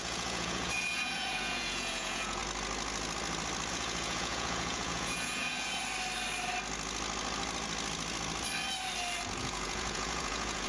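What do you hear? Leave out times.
Ferguson TED20 tractor running steadily, driving a Ferguson saw bench's circular blade at about 1300 rpm.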